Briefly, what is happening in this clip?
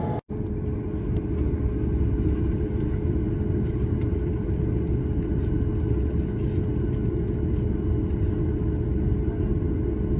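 Steady cabin noise inside a Boeing 737-8 holding for takeoff: its CFM LEAP-1B engines idling with the cabin air system, a dense rumble carrying a steady mid-pitched tone.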